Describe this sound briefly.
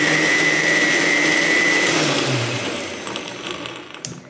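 Steinhaus Pro-MX1400X 1400 W paint and mortar mixer motor running unloaded in first gear at its lowest speed setting, a steady whine.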